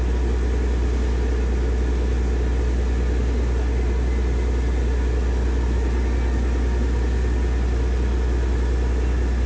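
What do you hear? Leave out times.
Tractor-mounted borewell drilling rig running steadily while drilling a 6.5-inch bore, the tractor engine driving it with a deep, even hum under a constant mechanical noise.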